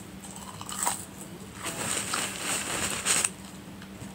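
Close-up chewing of a mouthful of McDonald's fast food, with soft crunching mouth sounds that grow louder in the middle and stop about three and a half seconds in. A faint steady low hum runs underneath.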